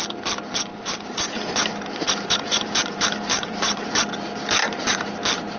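Ratcheting wrench clicking in a steady run of faint ticks, about three a second, as it cranks the installer tool's threaded rod to press a new inner cam needle bearing into a Milwaukee-Eight engine case.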